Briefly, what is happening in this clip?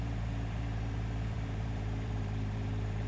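X320 mini excavator's diesel engine running steadily as it works its hydraulic arm and bucket digging a pit, with the pitch shifting slightly a few times under load.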